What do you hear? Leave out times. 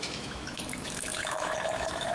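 Shaken cosmo cocktail double-strained from a metal shaker through a Hawthorne strainer and a fine mesh strainer into a coupe glass: a thin stream of liquid trickling and splashing.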